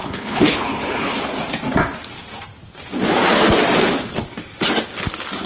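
A long cardboard box being opened by hand: a sharp knock about two seconds in, then cardboard sliding and rustling for about a second and a half as the lid comes up, with a couple of light taps after.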